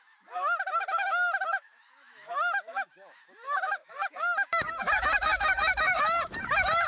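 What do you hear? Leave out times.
A large flock of snow geese calling overhead.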